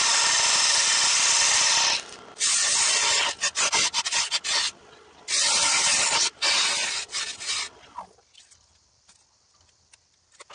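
Parting tool cutting into spinning sycamore on a wood lathe, defining the cutoff point at the vase's base: a steady scraping hiss for about two seconds, then a run of short cuts that stop and start, fading out about seven and a half seconds in.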